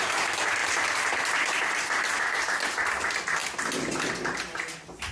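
A small audience applauding. The clapping is dense at first, then thins out and dies away near the end.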